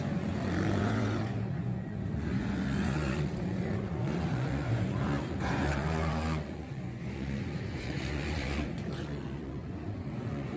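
Several ATV (quad) engines racing on a dirt track, revving up and down in turn as the riders accelerate and back off around the cones.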